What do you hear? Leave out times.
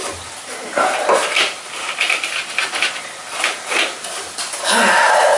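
Hands wiping and handling parts in a diesel pickup's engine bay: scattered light clicks and knocks with rubbing.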